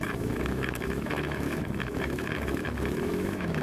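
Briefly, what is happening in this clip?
ATV engine heard close from an onboard camera, running hard over rough marshy ground with its pitch rising and falling, along with rattling and wind on the microphone.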